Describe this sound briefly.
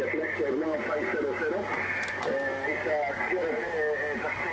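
Single-sideband voice from the other station on the 40-metre band, received on a Yaesu FTDX5000 transceiver: continuous thin, narrow-band speech over band noise.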